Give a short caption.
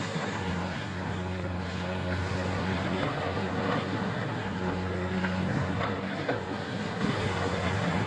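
Hydraulic excavator's diesel engine running steadily under load. Scattered cracks and clatters of concrete chunks come through as its pulverizer jaws crush and drop rubble.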